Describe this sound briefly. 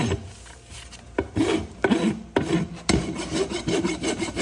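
Hoof rasp filing a horse's hoof in quick, repeated strokes.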